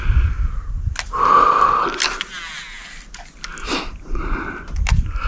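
Baitcasting reel during a lure cast: the spool whirs for about a second as line pays out, with sharp clicks and knocks from the reel and rod handling around it.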